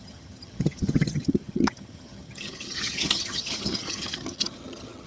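Small plastic bottle being filled in a river, gurgling in short bursts about half a second in. Then the water is poured from the bottle onto dry groundbait in a bucket, a steady soft splashing hiss.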